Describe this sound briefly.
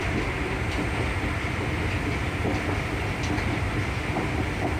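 Steady low rumble and hum of an underground railway station, with a few light clicks scattered through.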